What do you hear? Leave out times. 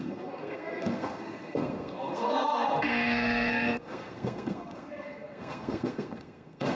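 Thuds and bounces of a person jumping on trampolines and landing on padded mats.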